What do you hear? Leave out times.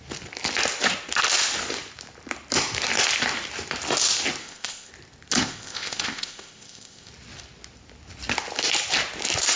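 Hands squeezing, stretching and pressing slime mixed with small foam beads, in bursts of crackly squishing noise with short quiet gaps between.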